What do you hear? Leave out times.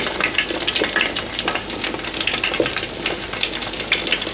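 Hot oil sizzling and crackling steadily around nacho-breaded chicken patties deep-frying in a cast-iron skillet, as the patties are turned over with a slotted spoon.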